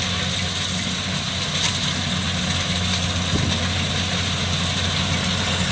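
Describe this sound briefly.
Kubota DC68G combine harvester's diesel engine running steadily as it cuts rice. The hum grows steadily louder as the machine comes closer.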